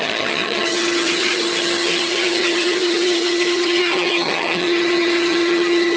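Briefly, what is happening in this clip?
Hot water carpet extraction machine's vacuum running steadily with a constant hum, and air and water hissing through the hand tool as it is drawn over the carpet.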